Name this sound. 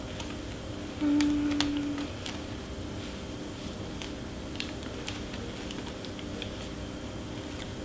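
plastic sheet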